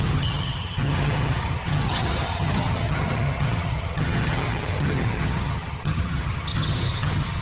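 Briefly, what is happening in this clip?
Basketballs dribbled on a wooden gym floor: a continuous run of overlapping, irregular bounces, with short high squeaks of sneakers on the boards.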